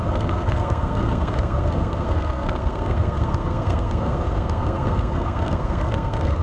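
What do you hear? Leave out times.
Wind rushing over the microphone and tyre noise of a road bike riding at speed on tarmac, with a steady hum throughout.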